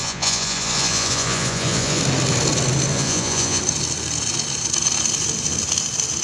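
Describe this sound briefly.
Stick (arc) welding on a truck engine mounting's steel bracket. A few sharp clicks and short sputters come first.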